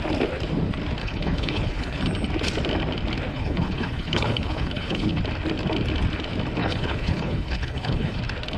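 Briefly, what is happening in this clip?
Mountain bike ridden along a trail, heard from the rider's own camera: steady wind noise on the microphone over the rumble of the tyres, with scattered short clicks and knocks from the bike.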